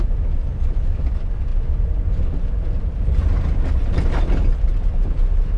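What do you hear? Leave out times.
Volvo FH 460 truck's 13-litre six-cylinder diesel running steadily on the road, a constant low drone.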